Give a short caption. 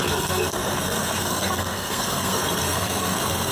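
Potato tikkis shallow-frying in oil on a low flame: a steady sizzle and crackle of bubbling oil.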